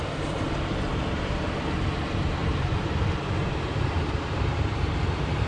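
Steady rushing of a fast-flowing river running past the bank, with a rough low rumble underneath.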